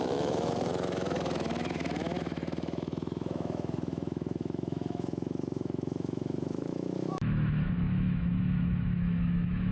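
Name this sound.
dirt bike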